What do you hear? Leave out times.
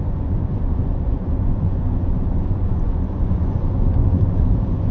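Steady low rumble of a car's road and engine noise, heard from inside the cabin while cruising along the road.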